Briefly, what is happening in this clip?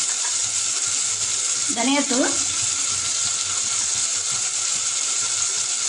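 Onions and tomatoes frying in hot oil in a pressure-cooker pan, a steady even sizzle.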